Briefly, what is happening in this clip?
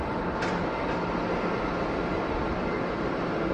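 Jet airliner's engines running loudly and steadily on the runway: a dense rumble with a faint high whine.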